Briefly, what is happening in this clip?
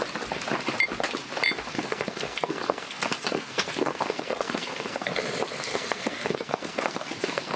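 Heavy rain pattering steadily.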